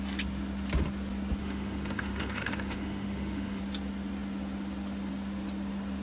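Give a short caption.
A steady low hum.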